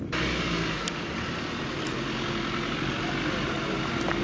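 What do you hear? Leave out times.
Muffled murmur of a gathered crowd.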